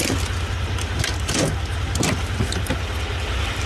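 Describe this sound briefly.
Plastic storage totes being handled and shifted in the back of a vehicle.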